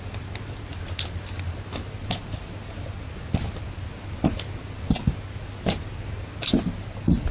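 Squeaky toy mouse giving a string of short high squeaks as a cat bats and flings it, about eight in quick succession, with a couple of dull thumps of the toy or paws on the carpeted floor.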